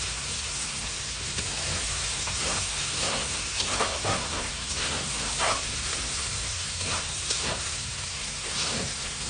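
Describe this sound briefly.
Cauliflower fried rice with diced vegetables and fish cake sizzling in a wok while a slotted spatula stirs and scrapes it, with a steady hiss and frequent short taps of the spatula on the pan.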